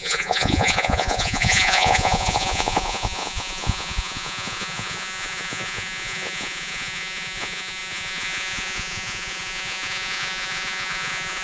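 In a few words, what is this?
drink pouring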